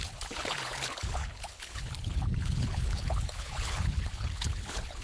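Wind buffeting the microphone as a gusty, uneven rumble that eases briefly about half a second in, with light splashing of shallow water at the lake's edge.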